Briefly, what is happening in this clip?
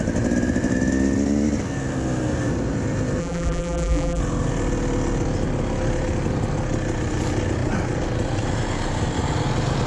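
Dirt bike engines running.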